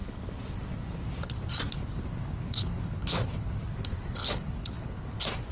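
Ferrocerium rod struck repeatedly over tinder in a small metal twig stove: a series of short, sharp scrapes, the strongest coming about once a second. The sparks are meant to light freshly fluffed tinder that has not yet caught.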